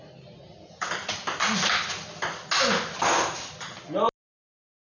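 Table tennis play: sharp clicks of the ball off paddles and table, mixed with short shouts, after about a second of near quiet. The sound cuts off abruptly a little over four seconds in.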